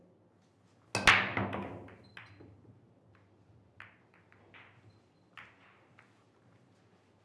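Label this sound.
pool break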